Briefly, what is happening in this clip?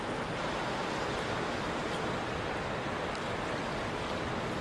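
Sea waves washing steadily over a rocky shoreline, a continuous even noise without breaks.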